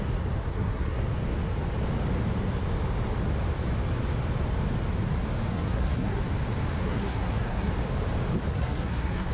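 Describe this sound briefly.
Steady, loud wind rush on the microphone of a moving motorcycle, a heavy low rumble with no breaks.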